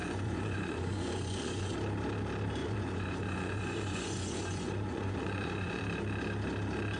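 Wood lathe running with a steady motor hum while a flat turning tool scrapes the spinning wooden blank. The rasping cutting noise comes and goes as the tool works the wood.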